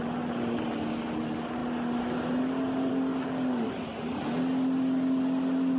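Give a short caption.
Jet ski engine running under way over a steady rush of noise.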